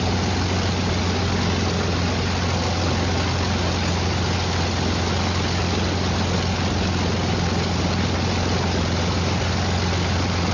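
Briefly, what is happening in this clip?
The de Havilland Mosquito's Rolls-Royce Merlin V12 running steadily on one engine during a ground run after restoration, its propeller turning.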